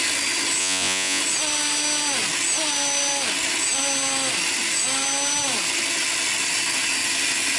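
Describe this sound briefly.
Flywing FW450 RC helicopter's electric motor and drive spinning at a steady speed, giving a loud, even whir.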